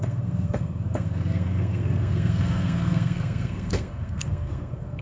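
A motor vehicle passing by, its low rumble swelling for about three seconds and then fading. A few sharp clicks sound over it.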